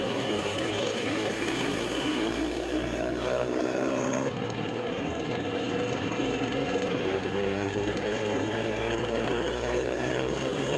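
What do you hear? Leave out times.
Small pull-start two-stroke engine, one taken from a concrete saw, powering a minibike as it is ridden: a buzzy engine note that climbs and falls in pitch as the throttle is worked. The sound changes abruptly a few times, jumping to a different pitch and loudness.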